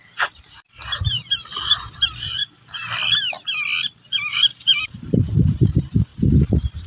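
An animal calling outdoors: short high calls with gliding notes, about two a second, for a few seconds. They are followed near the end by a run of loud low thumps.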